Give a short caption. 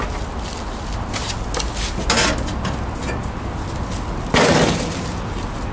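Scrapes and light knocks of metal parts being handled.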